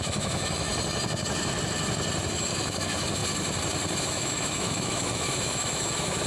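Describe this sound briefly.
Tandem-rotor Chinook-type helicopter approaching and descending to a low hover, loud and steady, with a rapid rotor beat and a steady high turbine whine.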